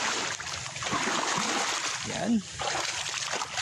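Shallow creek water splashing and sloshing without a break as someone wades and stirs through it.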